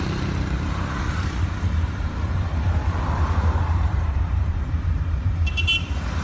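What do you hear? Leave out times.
Steady road and engine rumble heard from inside a moving car, with passing traffic.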